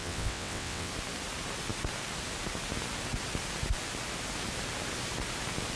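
Steady hiss with a handful of scattered pops, the loudest about three and a half seconds in: the background noise of an old film soundtrack between lines of narration.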